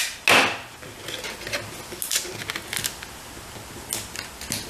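Clear sticky tape being handled and pressed onto a cardboard tissue box: two short, loud tearing-like sounds near the start, then soft rustles and light taps as the tape is smoothed down.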